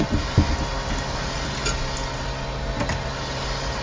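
A few faint scattered clicks and taps of small metal binder clips being handled and set down, over a low steady hum.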